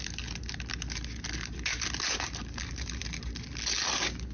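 Hands tearing open the thin white wrapper around a stack of Magic: The Gathering land cards: crinkling with a few short rips about two seconds in and a longer rip near the end.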